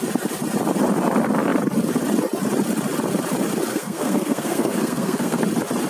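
Suzuki motorcycle under way, its engine running steadily under a rough, rushing noise of moving air.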